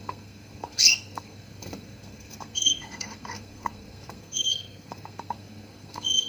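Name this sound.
finch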